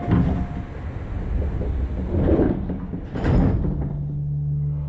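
Sliding doors of a Tobu 30000-series commuter train closing: a knock shortly after the start and two heavier clunks about two and a half and three and a half seconds in. A steady low hum starts near the end.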